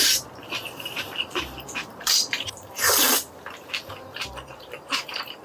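A person slurping black bean noodles (jjajangmyeon): two long loud slurps, one just after the start and one about two and a half seconds in, with wet chewing and lip-smacking clicks between and a sharp smack about two seconds in.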